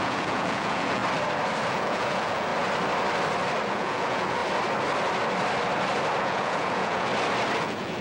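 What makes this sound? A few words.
steam locomotive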